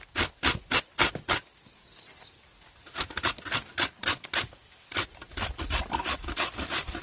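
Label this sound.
grater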